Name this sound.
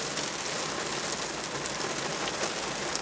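rain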